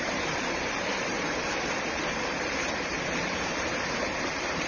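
River water running, a steady rushing sound.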